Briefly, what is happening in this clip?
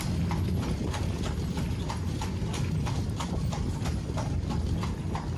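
Horse hooves clip-clopping at a walk on cobblestones, with the low rumble of the horse-drawn carriage's wheels rolling over the cobbles.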